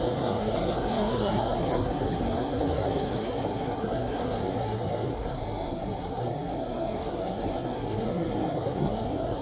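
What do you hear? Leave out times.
Steady rushing of wind buffeting the microphone, mixed with the wash of sea surf.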